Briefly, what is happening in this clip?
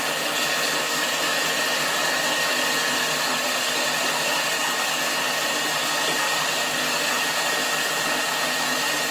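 Thermomix motor running on speed 4, churning a liquid quark, yogurt and egg filling into a smooth cream.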